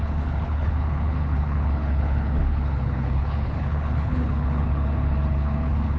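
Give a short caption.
Farm tractor's diesel engine running steadily, heard from inside the cab.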